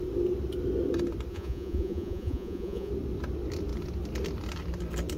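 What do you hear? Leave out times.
Small Torx screwdriver driving screws into a laptop's bottom cover: scattered light clicks and taps of the bit and screws against the panel, over a steady low hum.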